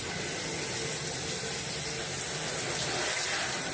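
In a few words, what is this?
running water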